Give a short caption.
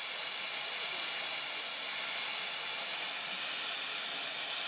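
SECR C Class 0-6-0 steam locomotive blowing off steam through its safety valves while standing: a loud, steady hiss, the sign of the boiler at full working pressure.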